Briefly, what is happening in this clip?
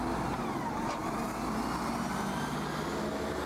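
Single-deck diesel bus pulling away and accelerating past.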